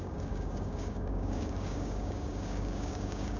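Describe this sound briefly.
Steady road and engine noise inside a moving car, with a rumble at the low end and a hiss above it that rises and falls.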